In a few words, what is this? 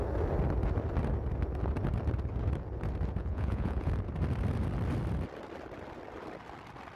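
wind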